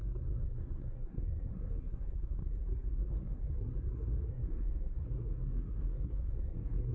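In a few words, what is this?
vehicle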